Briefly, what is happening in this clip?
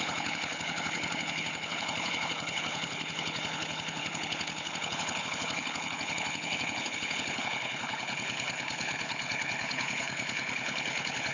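Kubota G3000 hand tractor's single-cylinder diesel engine running steadily under load as it pulls a plough through deep, flooded paddy mud.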